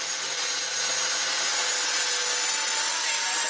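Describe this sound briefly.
Turbocharger on a homemade wood-fired turbo stove spinning, a steady jet-like rushing noise with a high whine.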